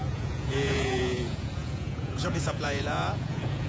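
Steady low rumble of a vehicle on the move, its road and engine noise continuous throughout.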